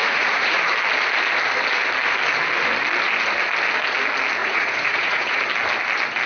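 Theatre audience applauding, a dense steady clapping that begins to thin out and fade near the end.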